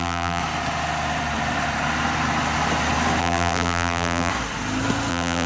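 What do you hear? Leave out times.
Lada Niva's engine pulling up a slope toward the listener, growing steadily louder as it nears.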